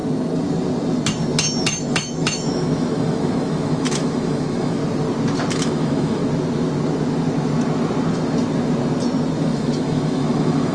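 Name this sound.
hammer on anvil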